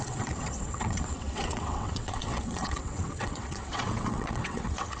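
Roller skate wheels rolling over a concrete sidewalk: a steady rumble with several sharp clicks.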